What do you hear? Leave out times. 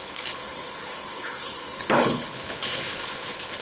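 Hands mixing a soft, sticky bread dough in a plastic bowl: quiet squishing and rustling.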